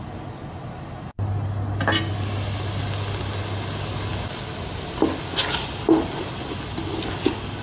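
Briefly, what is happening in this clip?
Wooden spatula stirring and scraping fusilli pasta around an aluminium rice-cooker pot.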